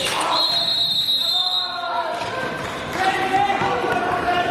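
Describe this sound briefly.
A handball bouncing on a sports-hall floor during play.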